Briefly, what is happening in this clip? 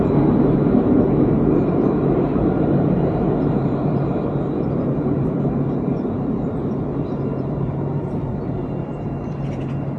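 Tram passing over the road bridge.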